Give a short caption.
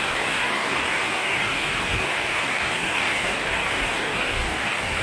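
Shallow mountain stream running over stones and small riffles between boulders: a steady, even rush of water.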